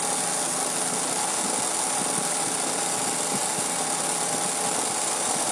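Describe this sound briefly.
Industrial 20U-type zigzag sewing machine running fast and steadily, stitching satin-stitch machine embroidery.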